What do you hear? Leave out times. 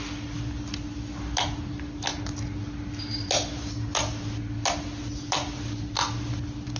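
Homemade white slime being poked and squeezed by hand, giving sharp popping clicks at irregular intervals as trapped air is pressed out.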